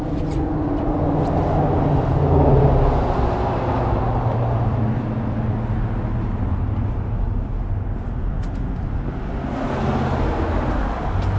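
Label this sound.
car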